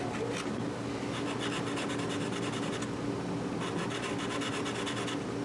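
Black watercolor pencil scribbling on a plastic model flight deck, drawing tire burnout marks. It comes in two faint runs of rapid short strokes.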